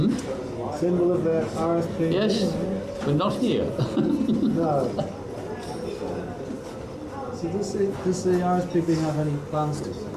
Saltholme Bird Sanctuary
A former industrial site converted into a bird sanctuary, Saltholme is surrounded by the landscape that inspired Ridley Scott's opening sequence of Blade Runner - active and disused chemical plants, ship breakers, and a nuclear power plant.